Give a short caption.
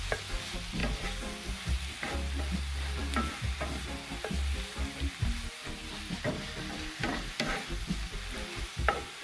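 Sliced portobello mushrooms, red bell pepper and onion sizzling in grapeseed oil in a skillet while a wooden spatula stirs them. The spatula scrapes and knocks against the pan throughout, with a few sharper taps standing out.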